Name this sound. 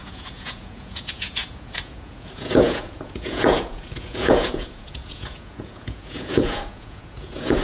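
knife cutting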